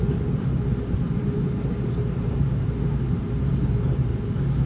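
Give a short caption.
Amtrak Cascades passenger train running at speed, heard from inside the coach: a steady low rumble of wheels on rails with a few faint clicks.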